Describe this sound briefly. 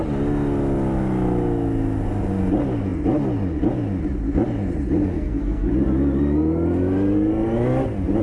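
Suzuki Hayabusa's inline-four engine, breathing through an Atalla stainless-steel aftermarket exhaust tip, pulls up through the gears several times. The pitch climbs and drops at each shift.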